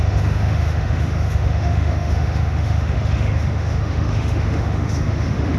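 Tractor's diesel engine running steadily while ploughing, with birds giving a few short falling whistles and chirps over it, one near the start and one about three seconds in.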